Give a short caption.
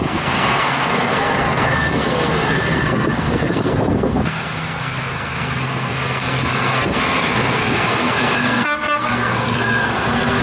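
Snowplow truck engines running as the trucks pass on a snowy street, with wind gusting across the microphone at times.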